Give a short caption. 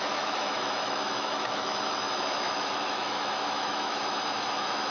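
ACER 1760G geared-head engine lathe running while a carbide insert turns a hardened Stellite tip (mid-to-high 50s Rockwell C): a steady machine whine with a high squeal and the hiss of the cut.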